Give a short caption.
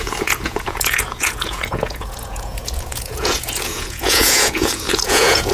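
Close-miked chewing of pizza: crisp crust crunching in quick, irregular chews, with wet mouth sounds between them.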